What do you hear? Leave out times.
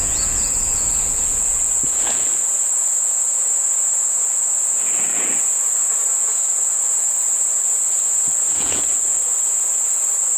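Nature ambience: a steady, high insect trill for about the first two-thirds.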